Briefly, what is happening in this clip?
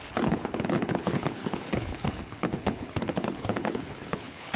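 Aerial fireworks display: a dense barrage of shell bursts, many bangs in quick succession with crackling between them.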